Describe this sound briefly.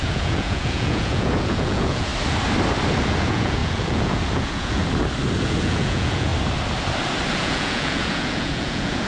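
Ocean surf breaking close by and foam washing up the sand, a continuous wash with slow swells as each wave comes in. Wind buffets the microphone with a low rumble.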